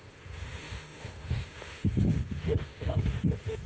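A steady high insect trill, with irregular low rustling and thumps in the second half and a few faint short calls.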